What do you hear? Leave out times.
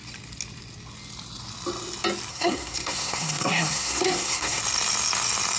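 Pork skewers sizzling in the hot pot of a Ninja Foodi grill.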